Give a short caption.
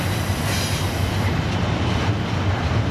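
Train rolling past with its steel wheels squealing against the rails on the tight Horseshoe Curve.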